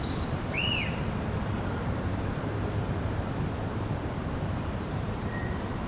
First day of the year. Too hot. Looking for some shadow to record.